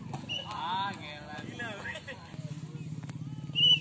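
Players and spectators shouting and calling during a volleyball rally, with a few sharp ball hits and a steady low hum underneath. A brief shrill tone near the end is the loudest moment.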